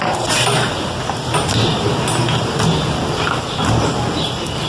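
Thick slime being squeezed and pressed flat by hands, squishing with irregular sharp pops and clicks, about one every second.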